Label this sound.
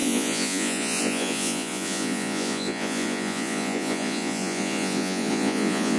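steam train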